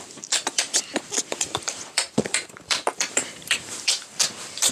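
Irregular run of sharp clicks and taps, about five a second: handling noise from a phone being moved and knocked about among bedding and plush toys.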